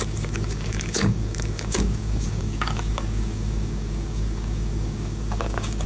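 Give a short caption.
Sticky slime being peeled off a plastic tray and stretched by hand, making crackling, tearing and popping sounds with scattered sharp clicks.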